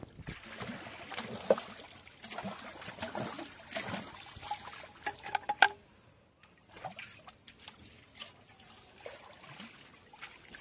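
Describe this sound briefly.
Wet splashing and sloshing with many short knocks and clicks.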